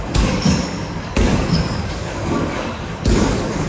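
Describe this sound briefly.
Boxing gloves landing punches in a sparring exchange: three sharp thuds.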